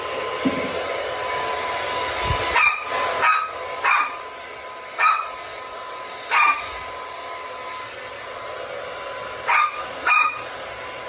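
Small dog barking eight short, sharp barks in two bunches, five in quick succession and then three more near the end, over the steady blowing of a hair dryer.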